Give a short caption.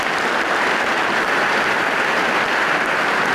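An audience applauding, with steady, dense clapping.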